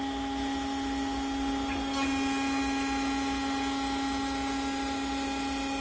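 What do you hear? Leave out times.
CNC milling machine spindle running with an end mill cutting aluminium plate: a steady whine of several tones over cutting noise.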